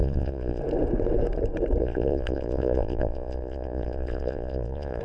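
Water sloshing and gurgling, with many small clicks and splashes, under a faint backing tune that shows most clearly near the start and the end.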